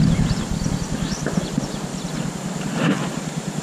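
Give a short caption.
Spinning reel being cranked to retrieve a lure.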